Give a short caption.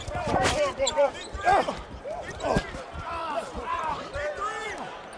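On-court game sounds on a hardwood basketball floor: a ball being dribbled and sneakers squeaking.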